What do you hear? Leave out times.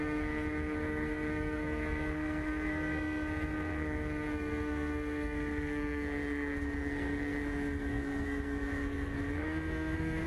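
Onboard sound of a TBS Caipirinha flying wing's electric motor and pusher propeller in flight.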